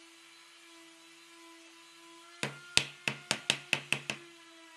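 About eight sharp wooden knocks in quick succession over a second and a half, driving a slatted solid-wood frame down into the groove of its wooden base until it is seated, with one lighter knock after.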